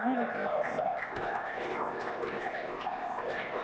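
Chatter of several voices talking at once, with a steady crowd murmur underneath.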